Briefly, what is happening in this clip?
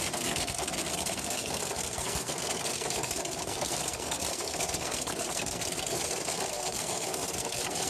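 Hail and rain pelting a car's roof and windows, heard from inside the car: a loud, dense, unbroken clatter of small impacts.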